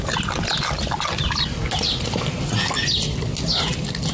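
Siberian husky biting and chewing watermelon rind, a run of irregular crunches and smacks.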